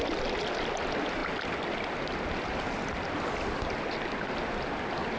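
Steady rush of a shallow river's current flowing around the wading angler, with a few faint ticks.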